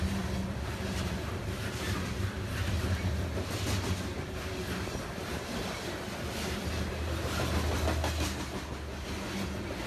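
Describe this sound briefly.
Freight train of open-top coal hopper cars rolling past: a steady, loud rumble of wheels on rail with repeated clicking as the wheels cross rail joints.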